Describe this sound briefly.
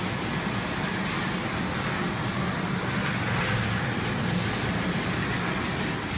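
Automatic carpet washing machine running over a wet carpet: a dense, loud wash of water and machine noise.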